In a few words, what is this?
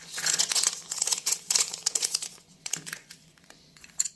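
foil bag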